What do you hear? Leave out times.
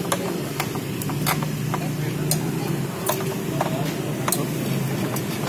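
Irregular sharp metallic clicks and taps from steel screwdriver shafts knocking in the slots of a thin sheet-metal cover inside an all-in-one PC as it is worked into place, over a steady low hum.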